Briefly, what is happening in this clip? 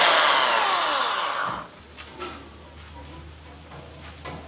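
Corded Bosch electric drill with a step drill bit boring through a flat plate.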